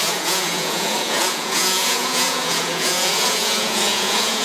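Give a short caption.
Several large-scale (1/5) radio-controlled off-road trucks racing, their small Zenoah two-stroke petrol engines buzzing and revving up and down over one another at once.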